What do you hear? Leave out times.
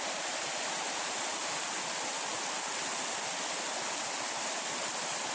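Whitewater rapids of a rocky river rushing steadily over and between boulders.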